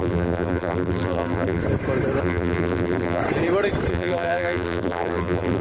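Wind buffeting the microphone on a moving motorbike, over a steady rumble of engine and road. A voice comes through faintly about three and a half seconds in.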